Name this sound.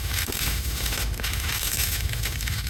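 handling noise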